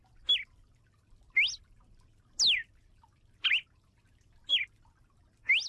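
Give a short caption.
Galo-de-campina (Paroaria cardinal) singing.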